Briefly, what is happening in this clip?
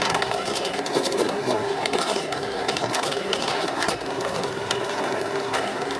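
Bench drill press running with a steady motor hum.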